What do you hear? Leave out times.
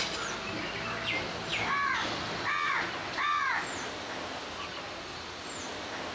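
Crows cawing outdoors.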